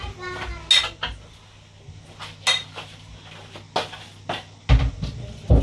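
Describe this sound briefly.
Dishes and cutlery clattering as they are handled at a kitchen sink: scattered clinks and knocks, with several sharp, louder knocks spread through, over a steady low hum.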